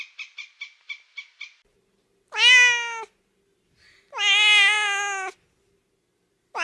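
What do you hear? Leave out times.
A red-and-green macaw gives scattered short squawks.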